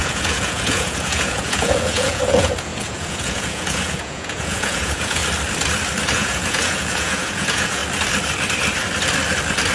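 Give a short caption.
Cassava slicer's spinning blade disc cutting fresh cassava roots into chips: a continuous rasping, chopping noise dense with small clicks.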